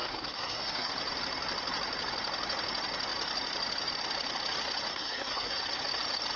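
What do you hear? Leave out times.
A train's engine idling steadily.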